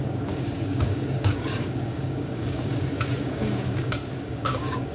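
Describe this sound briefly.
Clam and egg omelette sizzling in oil in a wok, while a metal spatula scrapes and taps against the pan at irregular intervals, breaking up and turning it.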